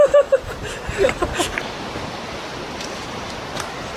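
A person's voice in four quick pulses for about half a second at the start, then steady outdoor background noise with a few faint scuffs.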